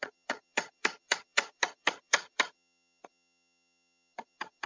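A run of sharp knocks, about four a second, then a single knock and three quicker ones near the end, as the constant-velocity joint is tapped down onto the splined end of a Mercedes GL driveshaft, short of the point where its lock ring seats.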